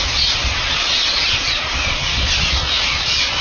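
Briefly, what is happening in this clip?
A huge flock of rose-ringed parakeets calling all at once: a dense, unbroken chorus of shrill screeches.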